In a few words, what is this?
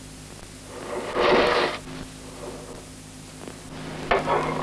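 dishes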